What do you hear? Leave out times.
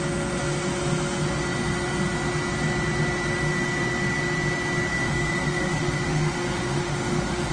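Industrial machine running steadily: an even rush of noise with a constant high whine.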